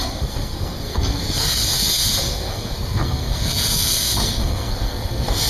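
Narrow-gauge steam locomotive pulling away slowly, with a puff of steam hissing out at the cylinders roughly every two seconds, the drain cocks open, over the low rumble of the moving train.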